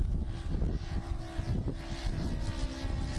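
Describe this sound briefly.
SC 120 four-stroke glow engine of a radio-controlled Hawker Sea Fury model in flight, its propeller drone steady in level.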